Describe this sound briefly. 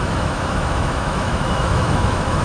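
Mercedes-Benz GenH2 fuel-cell truck driving by on its electric drive: tyre and road noise swells and fades as it passes, with a high whine that slides down in pitch. After a cut, steady rolling noise from the truck with a thin high whine held throughout.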